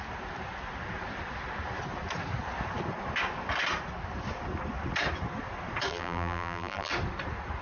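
Flatbed cargo strap hooks clinking and clanking against the trailer's metal side rail as straps are thrown over and hooked: about six sharp metallic knocks, loudest about four and seven seconds in, over a steady low background rush.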